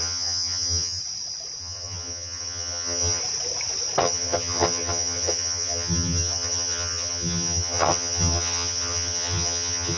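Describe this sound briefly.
A steady, high-pitched insect chorus drones continuously, with scattered faint clicks and snaps over it.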